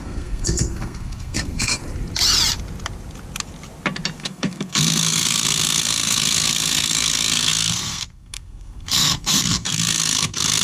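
Parkside PDSSA 20-Li A1 cordless impact driver hammering on a car wheel nut through a socket, in one run of about three seconds and then several short bursts. Before it come clicks and knocks of the tools being handled.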